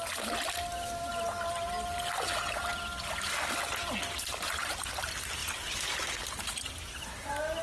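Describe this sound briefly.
A small fish hooked on a bamboo fishing pole thrashing and splashing at the water surface.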